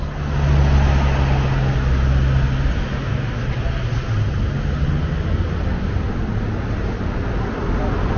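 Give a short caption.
City street traffic: cars driving past on the road.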